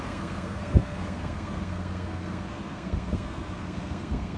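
Wind buffeting the microphone over a steady low vehicle rumble, with a sharp thump about a second in and a few softer ones later.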